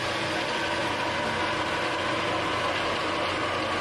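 WEN 4225 variable-speed drill press running, its motor and belt drive giving a steady hum, while its speed is wound down from about 1230 RPM to about 900 RPM.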